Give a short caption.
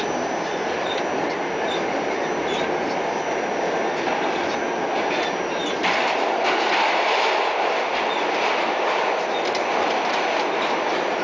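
Pullman Standard R46 subway car running at speed through a tunnel, heard from inside the car.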